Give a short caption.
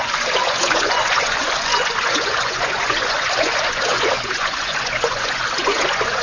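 River water running and burbling over a shallow, rocky riffle, a steady flickering rush.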